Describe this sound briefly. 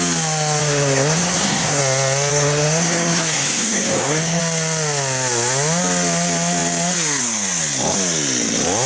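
Two-stroke chainsaw cutting apple wood. The engine pitch sags each time the chain bites into the wood and climbs back to full revs between cuts, over and over.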